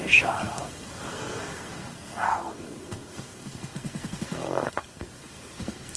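A man whispering: a few hushed words in short bursts with pauses between.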